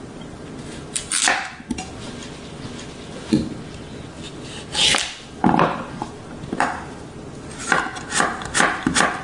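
Kitchen knife slicing a carrot on a wooden cutting board. A few separate cuts come first, then a quicker, even run of slices, about two or three a second, near the end.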